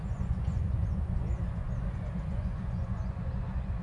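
A bird repeating short, high, falling chirps about three times a second, thinning out about halfway through, over a steady low rumble.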